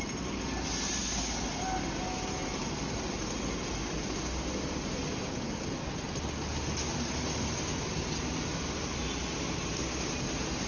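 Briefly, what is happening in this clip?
Street traffic noise.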